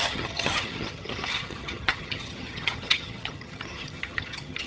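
Crunchy red chili snack wheels being bitten and chewed by two people, a run of irregular sharp crunches and crackles.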